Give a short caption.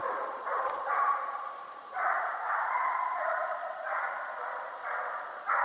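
Estonian hound baying in long repeated runs: the hound giving tongue as it runs a white hare on the scent.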